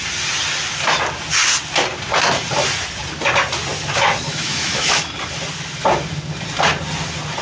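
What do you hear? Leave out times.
Gloved hands pulling and folding strands of soan papdi (patisa) sugar-and-flour mass on a plastic sheet: irregular rustling and soft slaps over a steady low hum.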